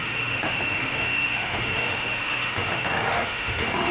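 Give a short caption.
HO-scale model trains running on a layout.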